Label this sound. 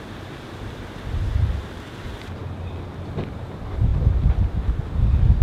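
wind noise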